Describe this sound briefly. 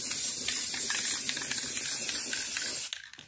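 Rust-Oleum aerosol spray paint can spraying.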